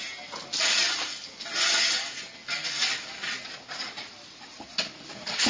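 Bricklaying with steel trowels: several short scrapes and metallic clinks as mortar is spread and tools strike brick and metal.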